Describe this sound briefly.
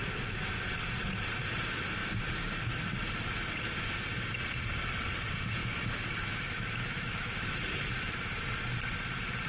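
Go-kart running laps on a track, heard from on board: a steady motor drone over a low rumble, with a few light knocks.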